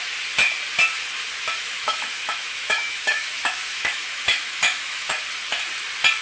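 A metal spoon scrapes and clinks against a stainless steel bowl, with short sharp clicks about two or three a second, as cooked beetroot is scraped into a pan. Under the clicks, hot oil in the pan sizzles steadily.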